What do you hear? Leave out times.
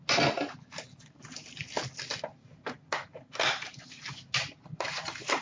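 Cardboard hobby box of trading-card packs being opened and the packs' foil wrappers torn and crinkled: many short, irregular bursts of tearing and rustling.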